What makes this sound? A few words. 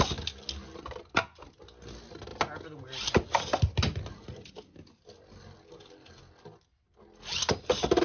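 spinning top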